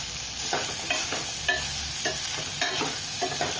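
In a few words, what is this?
frying pan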